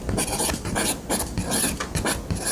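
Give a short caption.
Graphite pencil scratching across paper in bursts of short strokes with brief pauses, first drawing outlines and later shading in rapid back-and-forth strokes.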